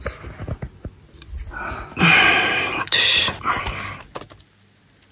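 A man's breathy, whispered voice in two short spells about one and a half seconds in, after a few faint clicks. The sound then cuts out to silence near the end.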